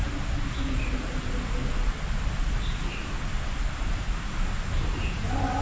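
Steady high-pitched insect chorus over a low rumble. Near the end a low steady hum with several pitches comes in.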